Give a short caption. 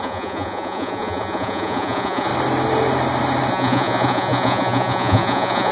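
Hagie high-clearance applicator carrying a 60-ft nitrogen toolbar, its engine and drive running steadily as the bar moves through standing corn.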